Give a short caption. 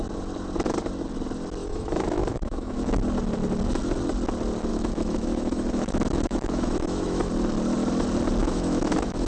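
Dirt bike engine running under load, revving up and down with the throttle.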